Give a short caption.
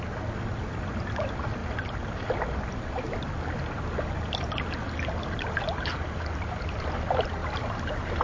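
River water lapping and gurgling against shoreline rocks: a steady rush with many small irregular splashes and plops.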